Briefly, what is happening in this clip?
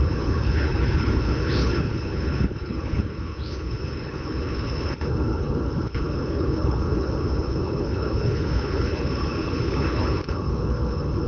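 Airbus A330 freighter's jet engines during the landing rollout.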